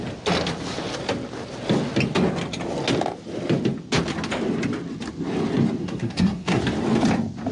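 Rummaging through parts and objects: irregular knocks, clatters and scrapes as things are moved around, with the loudest knocks about half a second in, around two and a half seconds, about four seconds in and again near the end.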